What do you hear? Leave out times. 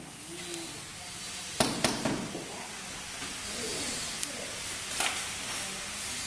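Hammer striking the bamboo frame of a tiki bar.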